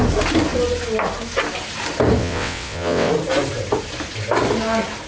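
Knife cutting through a large fish's skin and flesh on a wooden chopping board, a continuous rough noise with several sharp knocks scattered through it.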